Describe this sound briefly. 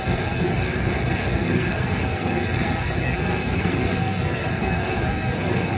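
A steady machine hum with a low rumble and several held tones, unchanged throughout, with faint regular ticking high above it.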